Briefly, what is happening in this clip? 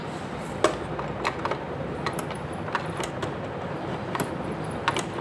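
A mini sewing machine's exposed needle-bar mechanism clicking and ticking as it is worked, just after the sticking needle-bar shaft was oiled.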